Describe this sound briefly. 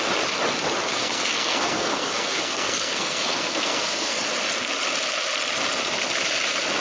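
Mountain bike tyres rolling over a gravel dirt road, a steady rough rumbling noise.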